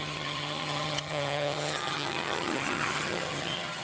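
A motor running with a steady low hum, its pitch rising slightly about halfway through.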